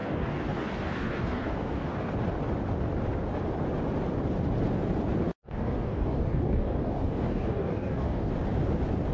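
Loud, steady wind buffeting the microphone of a moving vehicle, a rushing roar that covers any engine sound. The sound cuts out for a split second about five and a half seconds in.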